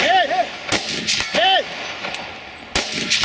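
Rifle shots fired singly, about two seconds apart, with fainter sharp cracks in between. A short pitched call follows each main shot.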